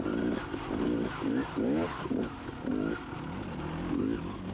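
Dirt bike engine revving up and down in short bursts of throttle, rising and falling about every half second, as the bike picks its way over rough, rocky trail.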